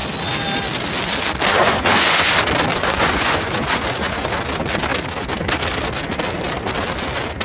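Heavy wind buffeting the microphone over the steady running of a Mercury outboard jet driving a jon boat at full speed, about 30 mph. A louder gust comes about two seconds in.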